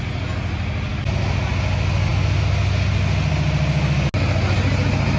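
Engine idling steadily: a loud, low running note with a fast, even pulse, stepping louder about a second in.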